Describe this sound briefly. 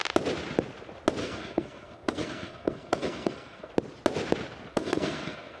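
A multi-shot fireworks cake (battery) firing its tubes one after another.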